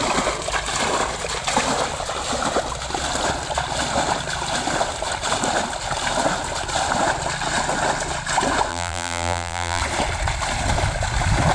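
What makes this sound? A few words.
water splashing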